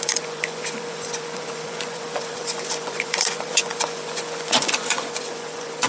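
Scattered faint clicks and taps of metal tweezers and fingertips handling small parts on an iPhone 7 display assembly, about seven in all, the sharpest about three and a half seconds in. A steady faint hum runs under them.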